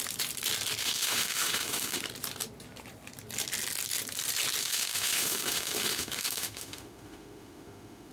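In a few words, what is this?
card pack wrapper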